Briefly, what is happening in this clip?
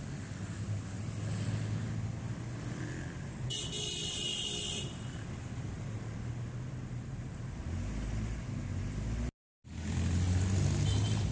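Busy road traffic: cars, trucks and jeepneys passing with a steady engine rumble.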